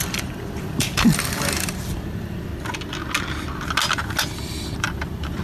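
Handling noise: a scattered series of sharp clicks and taps from small hard objects, the two loudest a little past three and a half seconds in, over a faint rustle.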